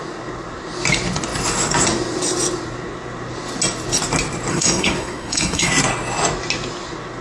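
Metal clicks and scrapes as a stainless door knob is slid onto and pulled off the spindle of a heavy-duty Grade 1 cylindrical door lock, with the sharpest clicks about halfway through.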